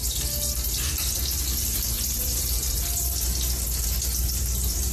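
Butter sizzling on the hot plates of a waffle iron as it is brushed on, a steady hiss with a couple of faint clicks.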